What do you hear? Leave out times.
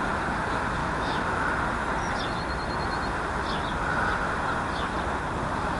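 Steady hum of distant city traffic.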